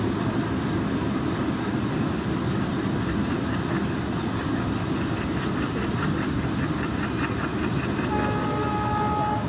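Passenger train running at speed, heard from beside the coach: a steady, loud rumble of wheels on rails with rushing air. About eight seconds in, a train horn sounds for just over a second.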